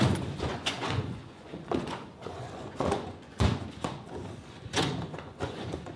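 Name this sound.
knife on wood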